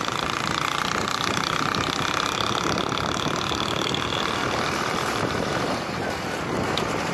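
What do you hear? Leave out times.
A vehicle engine running steadily while under way on a rough dirt track.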